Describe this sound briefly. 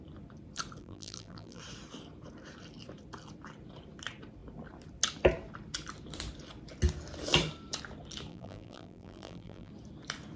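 Close-up chewing and smacking of a person eating collard greens and fried pork chop.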